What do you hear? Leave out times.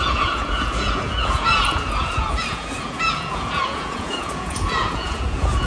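Gulls calling repeatedly overhead, many short cries overlapping into a continuous chatter, with a low rumble underneath.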